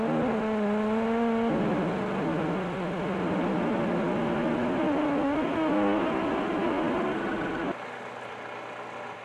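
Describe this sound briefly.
HSS lathe tool taking a cut on a bar of mystery steel, giving off weird noises.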